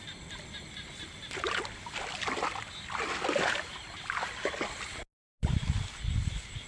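Shallow water splashing and sloshing in a run of short, irregular splashes over a few seconds, with hands working in the water at the bank. Near the end the sound cuts out briefly, then low thumps follow.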